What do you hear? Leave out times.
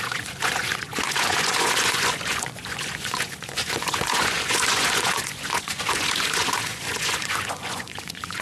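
A grainy red dirt block crumbled by hand into a tub of muddy water: crumbling grit with trickling, dripping and sloshing water. Later the hands squish and mash the soaked dirt in the water.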